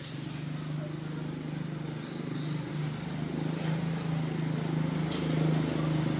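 Engine of a motor vehicle running with a steady low hum that grows gradually louder, with a few faint high chirps above it.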